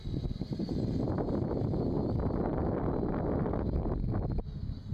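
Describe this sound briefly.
Wind buffeting the microphone in irregular gusts, a loud low rumbling rush that swells and dips.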